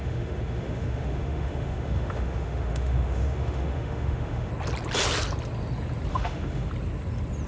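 Lake water sloshing around men wading chest-deep, over a steady low rumble. A louder splash comes about five seconds in as a man surfaces from under the water, and a short sharp splash near the end.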